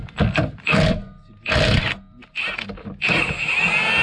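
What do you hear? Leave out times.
Impact wrench undoing a subframe bolt: a few short bursts.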